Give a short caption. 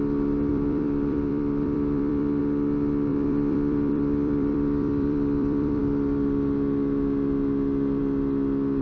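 Small motorcycle's engine running at road speed under the rider, its note climbing slowly as it gains speed.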